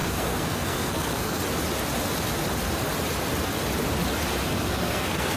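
Sea surf as a steady, even rush of noise, without single waves or impacts standing out.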